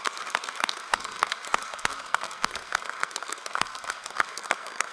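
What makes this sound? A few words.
applause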